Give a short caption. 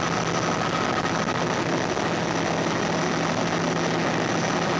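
Bell 206 JetRanger III helicopter heard from inside the cabin: the Allison 250 turboshaft's high, thin whine over steady rotor and engine noise, at low hover over the airfield.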